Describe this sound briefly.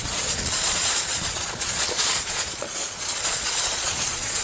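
Mongoose Tyax mountain bike rolling over a rough dirt track.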